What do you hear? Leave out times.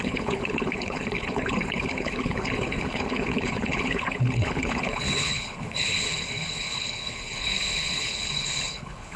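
Scuba diver breathing through a regulator underwater.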